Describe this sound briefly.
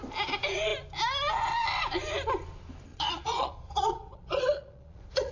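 A person laughing in short bouts.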